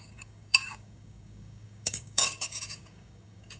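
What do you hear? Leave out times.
A small stainless steel pot knocking against a stainless steel mixing bowl as egg and melted butter are poured in.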